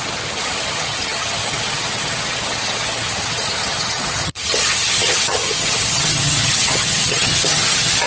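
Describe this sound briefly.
Pork belly sizzling in a stainless steel wok while a metal spatula stirs it, scraping and clinking against the pan at irregular moments.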